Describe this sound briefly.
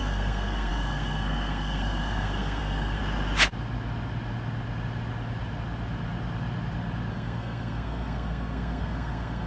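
A Class 222 Meridian diesel multiple unit's engines running at the platform, a steady hum with level whining tones.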